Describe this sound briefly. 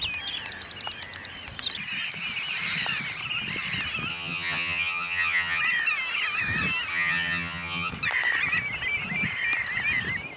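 A flock of geese calling together, a dense chorus of many overlapping honks.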